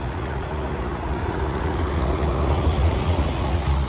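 Car on the move: a steady low rumble of engine and road noise with a faint steady hum, swelling a little past the middle.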